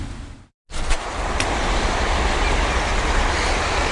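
Steady rushing wind noise on the microphone outdoors, heavy at the low end, with a couple of faint clicks. It comes in just under a second in, after a brief dead silence where the shot changes.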